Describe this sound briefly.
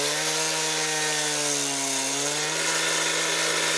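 Two-stroke gas cut-off saw running while cutting the concrete patio slab: the engine's pitch rises and falls as the blade bites, over a steady gritty hiss.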